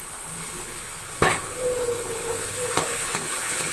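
Oil frying in a kadai with onion and ginger-garlic paste, a steady sizzle stirred with a metal spatula. About one and a half seconds in, a sharp knock against the pan as the raw chicken pieces go in, and the sizzle then gets louder; a second, smaller knock comes about three seconds in.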